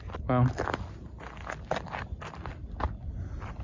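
Footsteps on a dirt and gravel trail, a short step about every third of a second, after a brief voice sound about half a second in.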